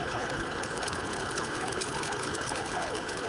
hatch chiles being roasted at farmers' market